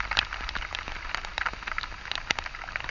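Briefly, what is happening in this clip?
Heavy rain striking close to the microphone as a dense, steady rush of rapid raindrop hits.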